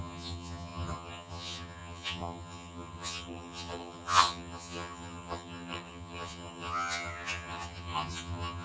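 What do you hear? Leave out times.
Close-up eating sounds: wet chewing and smacking of rice and curry eaten by hand, broken by sharp crunches of papad (fried lentil wafer) being bitten.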